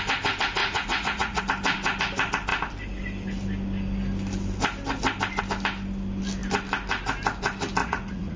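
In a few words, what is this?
knife chopping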